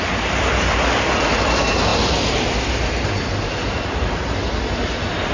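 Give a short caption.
Freight train rolling past: a continuous rumble and hiss of wheels and cars on the rails.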